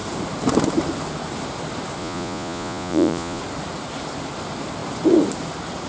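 A feral pigeon cooing three times, about two seconds apart, over steady rain.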